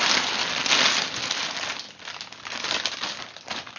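Clear plastic bag crinkling as it is handled, a dense crackling for about two seconds that then thins into scattered crackles and fades.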